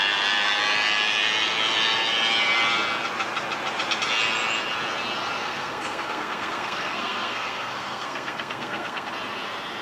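A passing train: a steady rumble of rolling cars with bursts of rhythmic clatter from the wheels, slowly fading toward the end.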